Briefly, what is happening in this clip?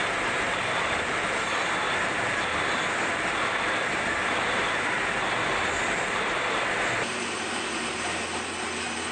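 Metal lathe running, its cutting tool turning a large steel ship main-engine bearing part held in a four-jaw chuck: a steady harsh cutting hiss.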